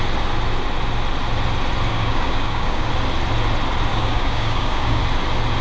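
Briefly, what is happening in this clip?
Robinson R22 helicopter in steady cruise flight, heard from inside the cabin: constant piston-engine and rotor noise with an even low beat.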